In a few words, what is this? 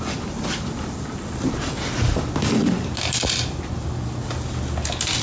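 plastic toy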